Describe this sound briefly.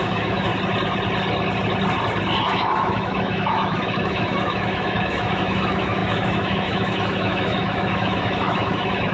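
Fire ladder truck's diesel engine running steadily, with a few short, brief sounds over it.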